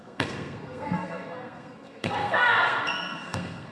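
Volleyball being hit by hand in a gym: three sharp smacks with hall echo. Players' voices call out, loudest just after the second hit.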